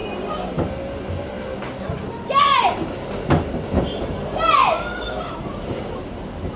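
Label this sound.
kiai shout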